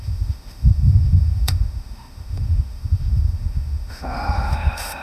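A single sharp click about one and a half seconds in: a golf wedge striking the ball on a short chip shot, over a steady low rumble of wind on the microphone. About four seconds in, a drawn-out voice-like call lasts about a second.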